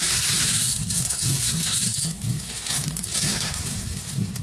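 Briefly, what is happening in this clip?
Heavy rain pelting the roof and windshield of a moving car, heard from inside the cabin over a steady drone of engine and tyres on the wet road.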